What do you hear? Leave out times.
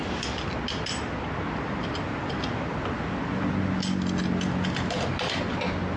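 Seal puller working at the rear main (flywheel-end) oil seal of a VW 1600 dual-port engine.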